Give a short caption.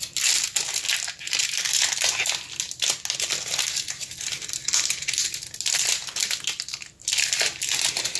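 A wax-paper wrapper on an old football card pack being torn open and crinkled by hand, in irregular crackly bursts with a couple of brief pauses.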